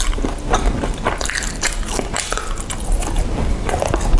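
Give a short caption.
Close-up chewing and crunching of sesame-crusted bread: crisp bites and many small irregular crackles of the crust being chewed.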